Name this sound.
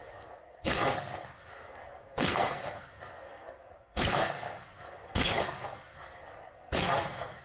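pistol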